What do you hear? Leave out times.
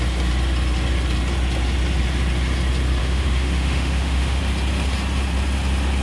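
Steady low drone of a vehicle engine with road noise, heard from a passenger seat while riding.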